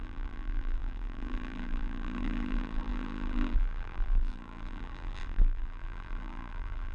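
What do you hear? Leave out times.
KTM LC4's single-cylinder four-stroke engine running under a rider on a dirt track, revving up and easing off again and again, over a steady deep rumble.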